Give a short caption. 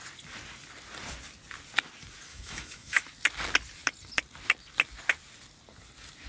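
Horses grazing at close range: many small crunches and clicks of grass being cropped and hooves on turf.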